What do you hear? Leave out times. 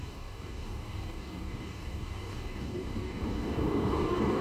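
Two coupled Southeastern Class 377 Electrostar electric trains approaching and passing over the level crossing.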